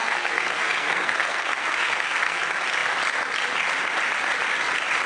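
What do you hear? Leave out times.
Audience applauding steadily after a choral performance, with voices calling out from the crowd among the clapping.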